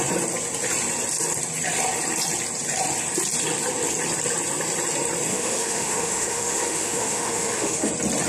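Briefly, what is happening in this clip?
Water running steadily, a continuous rushing hiss.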